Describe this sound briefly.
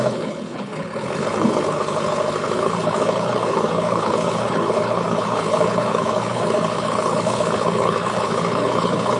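JCB 3DX backhoe loader's diesel engine running under working load while it digs and lifts soil.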